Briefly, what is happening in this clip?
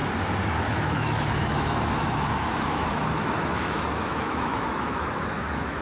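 Steady city road traffic noise from passing cars and buses.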